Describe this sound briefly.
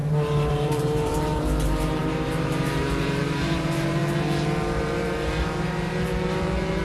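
B-Spec race car's small four-cylinder engine running hard on track, heard from inside the cabin.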